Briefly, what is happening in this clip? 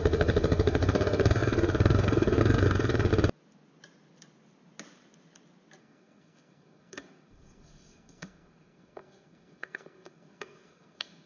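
Yamaha Serow single-cylinder four-stroke motorcycle engine running through a homemade tin-can extension taped onto its muffler.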